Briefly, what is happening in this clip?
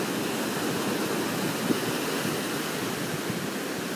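Ocean surf breaking and washing against a rock jetty: a continuous rush of waves with a few sharp thumps, and wind buffeting the microphone.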